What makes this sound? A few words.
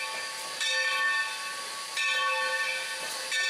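locomotive bell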